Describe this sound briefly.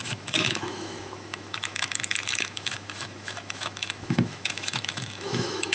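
Small screwdriver clicking and scraping in the screws of a plastic toy car's underside as the screws are undone, with light handling rustles.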